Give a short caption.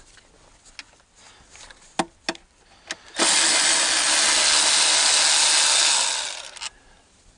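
Cordless electric ratchet spinning out the 8 mm rocker cover bolts.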